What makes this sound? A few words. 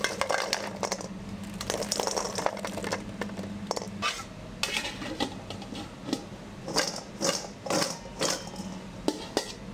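pot stirring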